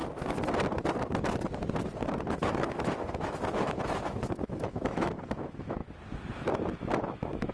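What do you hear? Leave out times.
Wind buffeting the camera's microphone.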